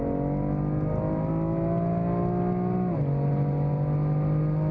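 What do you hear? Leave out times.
BMW M4 Competition F82's twin-turbo straight-six engine heard from inside the cabin under hard acceleration.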